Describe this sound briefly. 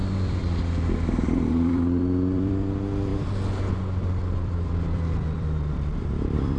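Motorcycle engine pulling along, its pitch climbing and dropping several times as the throttle opens and closes, with wind and a steady hiss from the wet road underneath.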